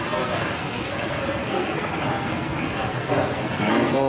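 Steady background noise of a waiting crowd, with indistinct voices, and a nearer voice briefly near the end.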